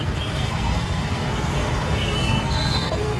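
Street traffic running steadily with a low rumble, with a few short high-pitched beeps near the start and again around the middle, and voices in the background.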